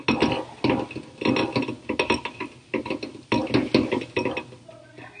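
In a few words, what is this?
ticking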